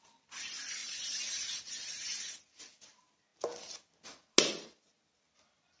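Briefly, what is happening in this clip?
A hand spreading flour across a silicone pastry mat.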